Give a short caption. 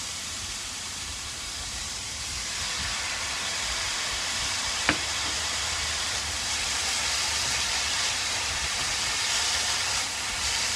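Julienned burdock root and carrot sizzling in a frying pan as they are stir-fried.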